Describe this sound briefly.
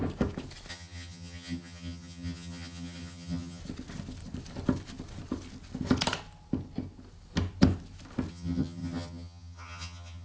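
Gloved hands working small nuts and lock washers off the heating element's ground terminal on a sheet-metal smoker panel: irregular small metallic clicks, taps and rustling.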